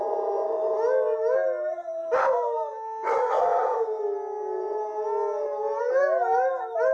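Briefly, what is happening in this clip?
Three Alaskan Malamutes howling together in a sustained chorus. Their overlapping voices waver and slide up and down in pitch, with short sharp yips breaking in here and there.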